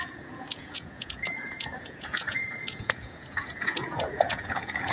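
Irregular sharp clicks and taps of a group walking on a hard, polished floor, footsteps and jostling bags, a few per second. Two brief high beeps about one and a half and two and a half seconds in, and faint voices near the end.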